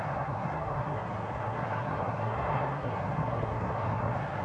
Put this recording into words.
ho appoggiato il registratore digitale sul davanzale della finestra e ho premuto rec, semplicemente :)